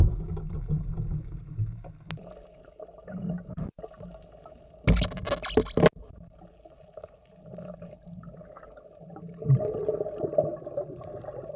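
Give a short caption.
Underwater sound picked up through a camera housing on a night spearfishing dive.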